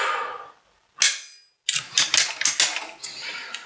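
Bolt-action rimfire rifle (CZ 457 MTR) clicking: one sharp, loud click about a second in, then a quick run of about six clicks a second later and a few fainter ones. These fit the trigger being dry-fired on the new lighter YoDave spring and the bolt being worked.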